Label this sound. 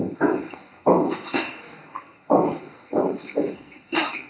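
animal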